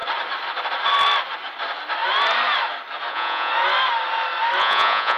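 Rally car engine heard from inside the cabin under hard acceleration, climbing in pitch through the revs. It drops about halfway through at a gear change and climbs again.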